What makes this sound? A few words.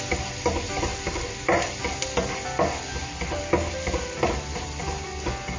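frying pan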